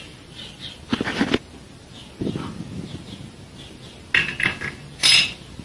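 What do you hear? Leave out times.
Steel parts of a homemade tool and cutter grinder clinking and clicking as they are handled.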